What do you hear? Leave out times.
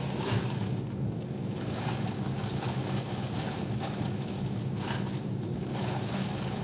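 Thin disposable plastic gloves crinkling and rustling as hands press sushi rice onto a nori sheet on a bamboo mat and lay fillings on it, with small irregular clicks throughout. A faint steady hum lies underneath.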